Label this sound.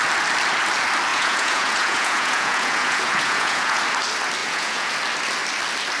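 audience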